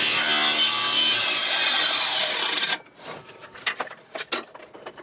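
SawStop table saw blade cutting through a glued-up segmented wood ring clamped in a pivoting jig, a loud sawing sound over the steady whine of the blade. It cuts off suddenly about three seconds in. Light clicks and knocks of the wooden jig being handled follow.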